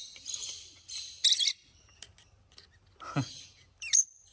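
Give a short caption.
Lovebirds chirping in short, scratchy bursts.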